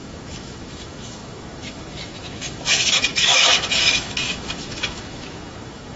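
Shiny origami paper rustling and crinkling as fingers fold and crease it: faint scattered crackles, then a louder burst of rustling about two and a half seconds in that lasts about a second.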